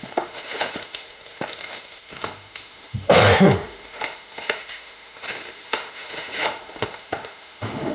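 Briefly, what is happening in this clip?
Foil trading-card packs crinkling and rustling in short scattered bursts as they are handled and stacked, with some tearing.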